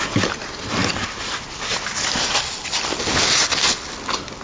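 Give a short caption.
Close-miked mouth sounds of someone eating black bean noodles (jjajang ramen): slurping, chewing and many short wet clicks.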